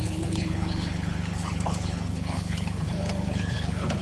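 A steady low hum with a fast, even flutter, with faint scattered clicks over it.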